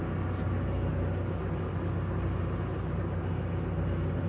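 Tractor engine running steadily under load as it pulls a cabbage transplanter, a continuous low drone.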